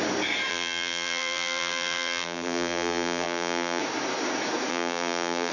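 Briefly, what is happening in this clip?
Bandsaw running and cutting a bird profile out of pine scrap, over the steady rush of dust extraction.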